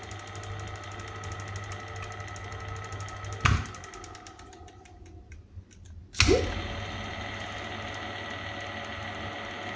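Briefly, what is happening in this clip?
Low-power two-speed electric motor running with a steady whine, switched by contactors.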